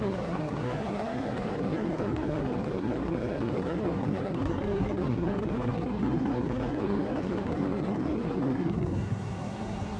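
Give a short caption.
Helicopter in flight, heard from the cabin: a loud, steady rush of rotor and engine noise with wind on the microphone.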